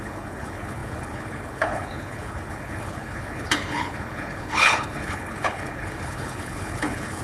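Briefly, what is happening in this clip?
Egg-coated bread slices sizzling steadily on a flat griddle (tawa), with a few sharp clicks and scrapes of a metal spatula against the pan as the slices are turned.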